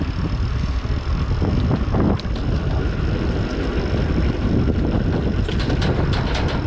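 Wind buffeting the camera microphone on a moving mountain bike, over the noise of tyres on a dirt trail, with scattered clicks and rattles from the bike that grow busier near the end.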